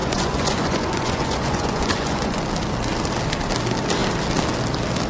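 Fire crackling: a steady soft hiss with many small scattered crackles and pops.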